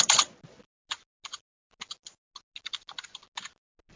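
Computer keyboard typing: a quick run of keystrokes in the first half-second, then a few scattered faint key clicks.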